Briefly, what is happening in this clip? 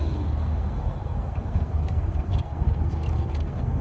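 A steady low rumble throughout, with a few light clicks and rustles as the leather seat cover and its fastenings under the seat are handled.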